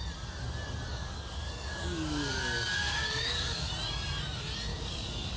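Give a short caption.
Small quadcopter drone's motors and propellers whining, the pitch wavering up and down as it manoeuvres.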